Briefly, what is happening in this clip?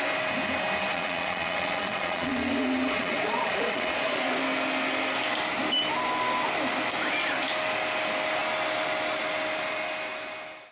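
Large home-built 3D printer running: a steady fan whir under short motor whines that step from one pitch to another as the print head moves.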